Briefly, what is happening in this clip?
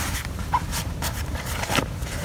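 Rummaging through a canvas bag on the ground: faint rustling and handling noises.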